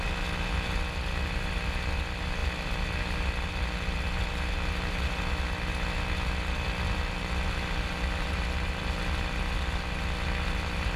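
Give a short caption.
Kolb FireFly ultralight's engine and pusher propeller running in flight: a steady drone that holds one pitch throughout.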